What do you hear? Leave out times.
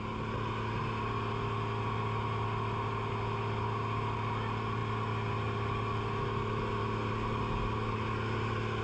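Boat engine running steadily under way, a constant drone.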